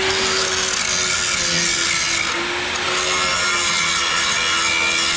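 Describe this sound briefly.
Metalworking on a steel excavator bucket.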